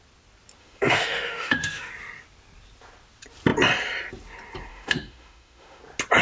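Metal clunks and scraping as a Skoda Felicia's gearbox is rocked and worked off the engine by hand, in several short bursts, the first about a second in.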